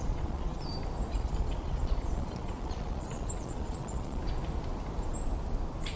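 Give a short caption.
Songbirds chirping with many short, high calls over a steady rushing outdoor noise.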